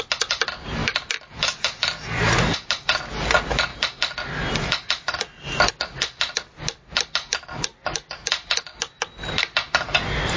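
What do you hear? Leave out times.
Small hammer tapping a punch to set metal wire inlay into a wooden panel.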